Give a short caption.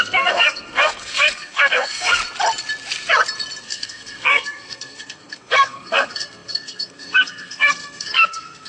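A pack of beagles baying as they trail a rabbit.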